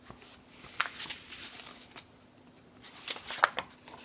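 Paper pages of a picture book being turned and handled: two short bouts of faint rustling, about half a second in and again around two and a half seconds in, with sharp flicks of paper.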